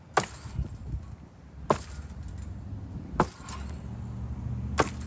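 Four heavy chopping blows into a broken-up couch with a long-handled tool, each a sharp crack, about a second and a half apart. From about three and a half seconds in, a vehicle engine runs low and steady underneath.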